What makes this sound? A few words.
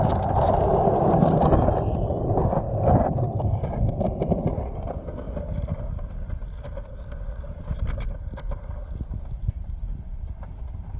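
skateboard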